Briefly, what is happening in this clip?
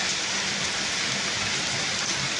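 Steady rain from a summer thunderstorm falling, an even hiss, with a few sharp ticks.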